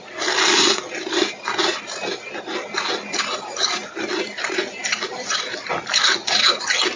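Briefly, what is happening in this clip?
Freezer frost crunching close to the microphone: a dense run of irregular crisp crackles, with several louder crunches.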